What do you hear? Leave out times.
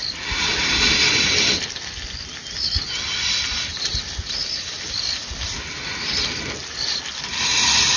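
Air blown through a metal blowpipe into a wood cooking fire.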